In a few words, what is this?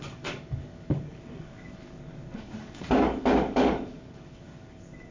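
door knock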